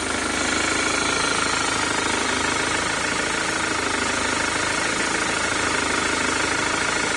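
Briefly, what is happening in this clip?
Holden Captiva 2.2-litre four-cylinder turbo diesel idling steadily.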